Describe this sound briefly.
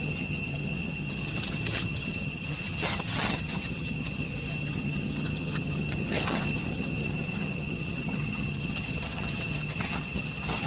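Insects chirring steadily at one high pitch, with a few short clicks and rustles scattered through.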